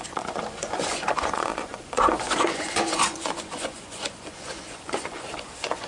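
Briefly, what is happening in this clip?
Scattered small clicks, taps and plastic rustling of hands working motorcycle wiring: electrical plug connectors being handled and pushed together, and a screwdriver working at the battery terminals.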